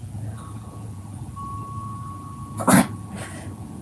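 A single short, sharp burst of sound about three seconds in, with a faint steady high tone underneath before it.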